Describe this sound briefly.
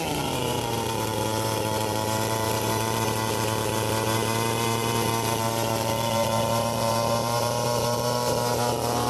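Husqvarna 266 two-stroke chainsaw with a ported intake and a modified muffler, starting on its first run after the porting.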